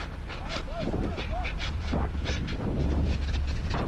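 Match audio from a player's head-mounted camera while running: a steady low wind rumble on the microphone, with several short, sharp calls about a second in.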